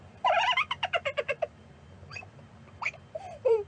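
A woman's high-pitched wordless squeals and hums: a wavering cry about half a second in, then a few short cries, the last one falling in pitch.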